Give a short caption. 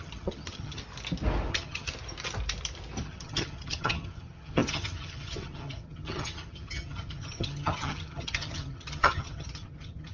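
Scattered, irregular knocks, clicks and rustling of someone shifting about and handling gear on wooden attic floorboards.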